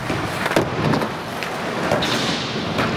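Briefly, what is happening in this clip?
Skateboard wheels rolling over a skatepark floor, a continuous grinding roll, with several sharp clacks of boards popping and landing.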